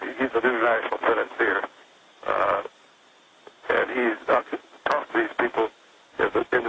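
Speech only: a voice talking in short phrases with brief pauses between them.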